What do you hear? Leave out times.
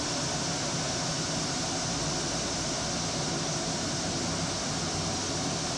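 Shorts 360's twin Pratt & Whitney Canada PT6A turboprop engines running close by at low taxi power: a loud, steady high turbine whine over the low hum of the turning propellers.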